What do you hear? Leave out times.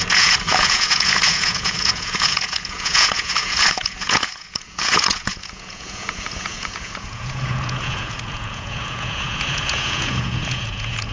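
Skiboards sliding and scraping over snow: a crunching, crackling hiss broken by many sharp knocks.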